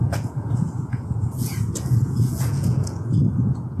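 Wind buffeting the microphone: an uneven low rumble that gusts and is loudest a little before the end, with a few faint clicks.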